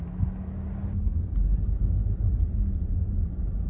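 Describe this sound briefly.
Car running, heard from inside the cabin.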